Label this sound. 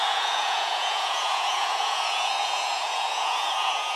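crowd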